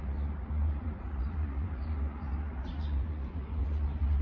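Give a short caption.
Outdoor street ambience: a steady low rumble with a few short, high bird chirps scattered through.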